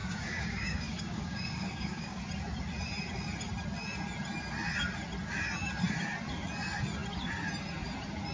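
Steady low rumble of an Airbus A320-214's CFM56 jet engines at low thrust as the airliner taxis and turns on the runway, with a series of short honking bird calls over it.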